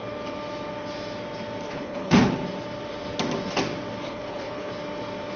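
Sliding guard door of a Bridgeport CNC vertical milling machine being moved along its track: one sudden loud bang about halfway through, then a few lighter knocks a second later, over the machine's steady hum.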